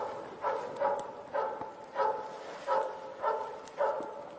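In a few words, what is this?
dog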